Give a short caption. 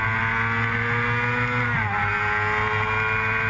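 Motorcycle engine heard up close from an onboard camera.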